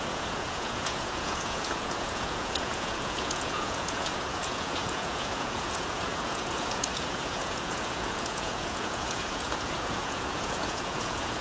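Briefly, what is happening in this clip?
Steady rain falling: a continuous hiss of rain with many small, sharp drop ticks scattered through it.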